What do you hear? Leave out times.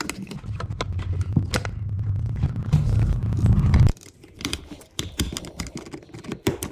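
Irregular clicks, knocks and scrapes of a screwdriver working the terminal screws of a metal-strapped 240 V receptacle and of the stiff wires being pulled free.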